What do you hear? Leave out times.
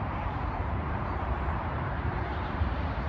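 Steady noise of motorway traffic.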